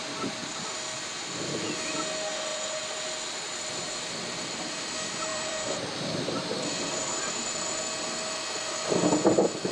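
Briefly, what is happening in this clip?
Steady rain, with the high whine of a small electric engraving pen as its tip grinds into a glass bottle. Louder spells of noise come and go several times.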